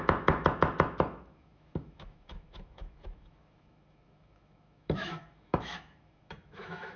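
Chef's knife mincing garlic on a wooden cutting board: a fast run of sharp knocks, about seven a second, stopping a little over a second in, then a few lighter taps. Near the end the blade scrapes across the board two or three times, gathering the minced garlic.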